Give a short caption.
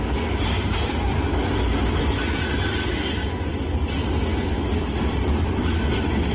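Freight train's open-top hopper cars rolling past: a steady low rumble of steel wheels on rail.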